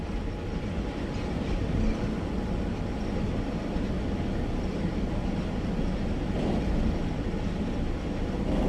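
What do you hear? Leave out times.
Volvo coach driving at highway speed, its engine and road noise heard steadily from the driver's cab.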